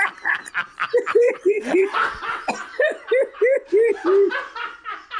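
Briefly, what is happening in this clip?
Several people laughing hard at a joke's punchline, voices overlapping.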